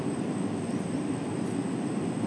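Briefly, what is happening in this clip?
River water rushing steadily, with a few faint clicks.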